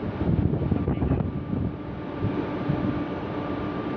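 Steady drone of a ship's machinery, holding two steady tones, with wind fluttering on the microphone.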